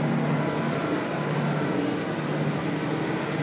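Repowered Caterpillar 637 scraper's diesel engine running at a steady pitch, heard from inside the cab.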